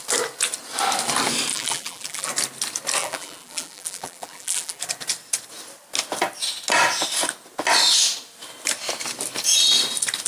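Hands squishing and kneading raw chicken pieces in a wet marinade in a bowl: irregular soft wet squelches and small clicks, with a sharper knock about six and a half seconds in.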